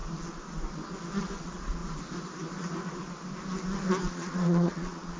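A flying insect buzzing, a faint wavering hum that swells briefly about four seconds in as it comes close.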